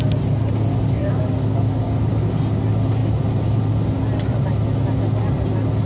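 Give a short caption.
Steady drone inside an airliner's cabin during the climb after takeoff: a low engine hum with a steady higher tone above it. Faint snatches of passengers' voices come and go over it.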